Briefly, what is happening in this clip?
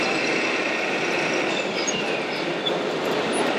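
Steady, even din of a busy exhibition hall.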